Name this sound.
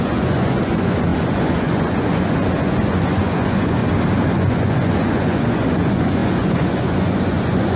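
ocean surf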